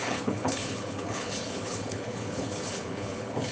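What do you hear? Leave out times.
A spatula stirs whole garam masala spices in hot oil in a non-stick frying pan, scraping and tapping against the pan over a quiet steady sizzle.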